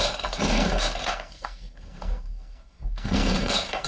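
Homelite two-stroke chainsaw being pull-started: the recoil starter rope is yanked out about four times, with a pause in the middle, and the engine turns over with each pull but does not fire. It won't catch because its on/off switch is still off.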